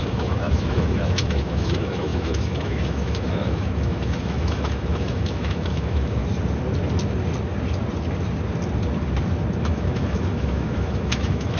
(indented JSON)
{
  "title": "Almeirim, on the train to Porto - ticket inspection",
  "date": "2013-09-29 12:18:00",
  "description": "ticket inspector going along the carriage, clipping tickets, talking to some of the passengers, announcing incoming station. train stops for a brief moment at the station.",
  "latitude": "39.23",
  "longitude": "-8.68",
  "altitude": "12",
  "timezone": "Europe/Lisbon"
}